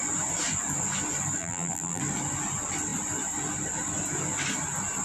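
Steady high-pitched chorus of insects, an unbroken shrill buzz, with a couple of soft clicks about half a second in and near the end.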